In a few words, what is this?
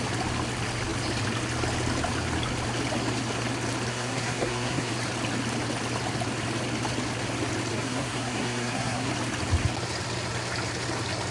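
running water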